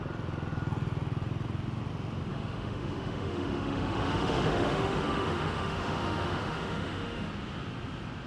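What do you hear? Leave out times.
Steady road-traffic noise.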